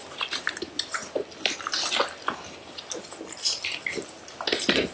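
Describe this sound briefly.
Golden retriever puppies suckling at their mother, giving a run of irregular wet smacking and clicking sounds.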